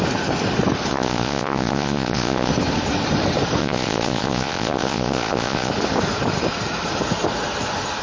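Steady mechanical rumble with many irregular, clattering knocks, which thin out near the end.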